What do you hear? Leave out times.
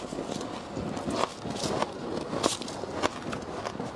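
Gloved hands scraping loose freezer frost off the inside of a chest freezer, mixed with the crunch of frost being chewed: a quick, uneven run of short rough scrapes and crackles.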